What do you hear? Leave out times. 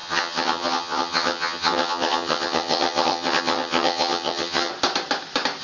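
A spoon scraping and clacking against a pan in quick, steady strokes while goat offal sizzles over a high flame, its cooking liquid boiling off.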